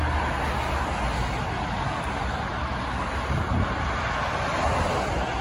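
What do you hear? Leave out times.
Motorway traffic: cars, vans and trucks passing close by, a continuous rush of tyre and engine noise with a low rumble that swells as each vehicle goes past.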